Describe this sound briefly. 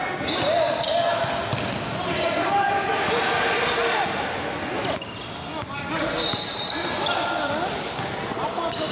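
Pickup basketball game in a large gym: a ball bouncing on the hardwood court and the short knocks of play, under the players' indistinct voices calling out.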